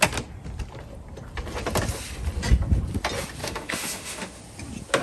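A new car battery being set down into the engine bay's battery tray by hand: a series of clunks and knocks of the plastic case against the tray and bracket, heaviest about two and a half to three seconds in.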